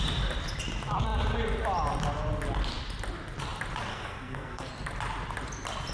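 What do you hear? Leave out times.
Table tennis ball being struck with bats and bouncing on the table in rallies, in a short run of sharp clicks, with people's voices and shouts in a reverberant sports hall.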